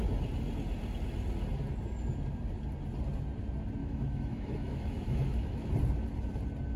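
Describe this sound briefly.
Scania K230UB Omnilink single-decker bus heard from inside the saloon while driving: its five-cylinder diesel engine runs with a steady low rumble alongside the whine of its ZF Ecomat automatic gearbox.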